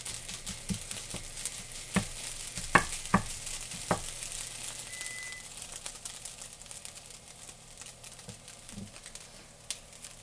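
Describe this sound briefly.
Fried rice sizzling in a frying pan while a wooden spatula stirs and turns it, with scattered knocks and scrapes of the spatula against the pan.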